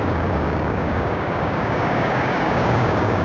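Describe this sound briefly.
Car engine driven hard through a cone course.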